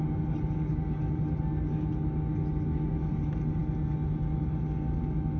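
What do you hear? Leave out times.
Airbus A321 cabin noise while taxiing after landing: the jet engines running at idle make a steady rumble and hum with a few level tones.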